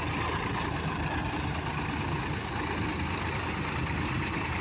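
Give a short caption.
Tractor diesel engine running steadily under load, driving a trailed elevator implement whose conveyor lifts soil and straw into a trailer.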